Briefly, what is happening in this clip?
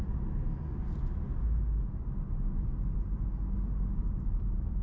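Interior cabin noise of a 2010 Volvo S60 on the move: a steady low rumble of engine and road noise.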